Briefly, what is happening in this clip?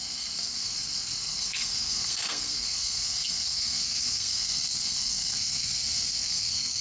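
Steady high chirring of insects in the background.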